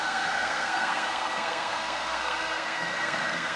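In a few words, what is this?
hair dryer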